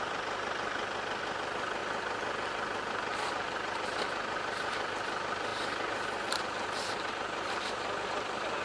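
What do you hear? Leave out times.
Steady hum and hiss of an idling vehicle engine.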